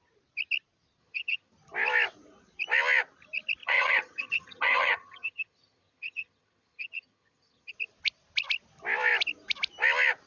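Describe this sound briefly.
Common quail calling.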